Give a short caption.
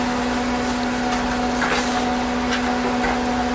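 A few scattered light clicks from the front-panel controls of a Tektronix TDS 340 oscilloscope being operated.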